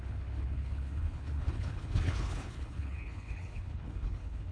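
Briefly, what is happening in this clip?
MAN 14.240 bus's diesel engine and driveline running under way, heard from inside the saloon.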